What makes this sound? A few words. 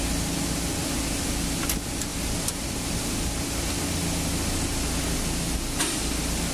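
background noise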